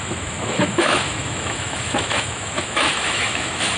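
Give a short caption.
Pole-mounted harvesting sickle (egrek) pulled against an oil palm frond stalk.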